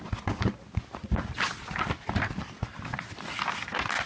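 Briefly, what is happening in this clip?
Handling noise close to the microphone: irregular rustling, bumps and clicks as hands and a sleeve move against the recording device and a picture book is opened.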